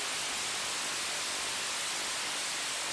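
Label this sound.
minigun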